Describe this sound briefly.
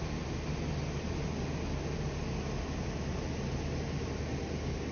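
GE U20C diesel-electric locomotive running under load as the train pulls out, a deep steady engine drone, with the coaches rolling past on the rails.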